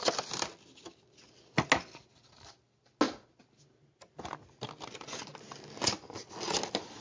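Clear plastic blister packaging crinkling and crackling as a toy is worked out of it by hand, with a few sharp clicks of the plastic.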